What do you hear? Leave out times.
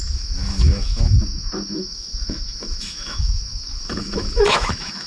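Steady high-pitched insect chorus, with scattered light knocks and scrapes from large insulated wall panels being handled and set onto the floor rails.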